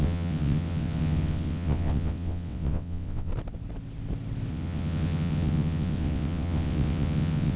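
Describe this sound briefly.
Ferry engines droning steadily, with wind buffeting the microphone.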